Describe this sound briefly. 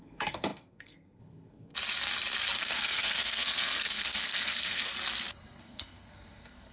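A metal spoon clinks against a glass bowl and a tin can as canned peeled tomatoes are scooped and stirred.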